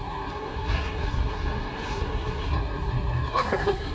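Steady low rumble of parking-garage background noise, with a brief burst of laughter near the end.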